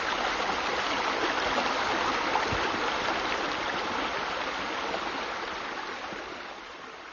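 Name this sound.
water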